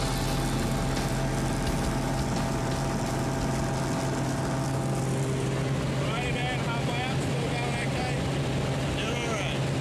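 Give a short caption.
Steady drone of a small plane's engine and propeller, heard from inside the cabin in flight.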